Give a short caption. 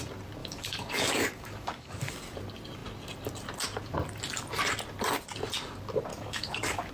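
Close-miked eating of braised eggs in chili broth: wet chewing and smacking mouth sounds.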